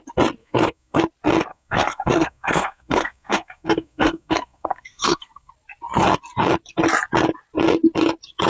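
A person chewing hard ice chunks close to the microphone: loud, sharp crunches at about three a second, breaking off briefly about five seconds in and then resuming.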